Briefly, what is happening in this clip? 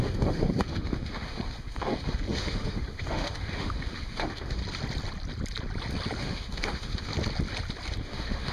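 Wind buffeting a deck-mounted microphone over choppy water.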